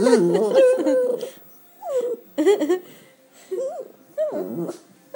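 Small long-haired dog moaning in a long, wavering, whining call, then about five shorter moans with pauses between them.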